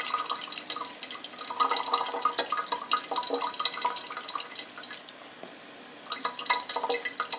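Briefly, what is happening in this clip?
Thin stream of tap water running from a bathroom faucet and splashing into the sink, uneven and changing in loudness as a kitten's paw and tongue break into the stream.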